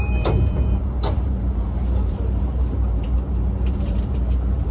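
An E235-1000 commuter train standing at a platform: a high repeating chime cuts off about a second in, two sharp knocks follow in the first second and a half, and then the train's steady low equipment hum continues with a few faint clicks.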